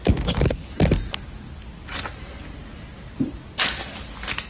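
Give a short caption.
Handling noise.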